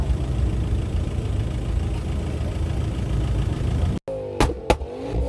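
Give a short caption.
A car engine rumbling steadily.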